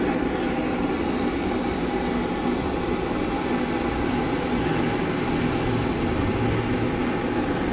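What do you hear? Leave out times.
Handheld propane-butane torch burning steadily, its flame making a continuous rushing hiss close by as it heats the thick section of a die-cast zinc part before brazing.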